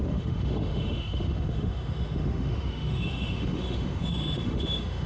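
Riding on a moving scooter: wind buffeting the microphone over the scooter's engine. A thin high whine comes and goes several times.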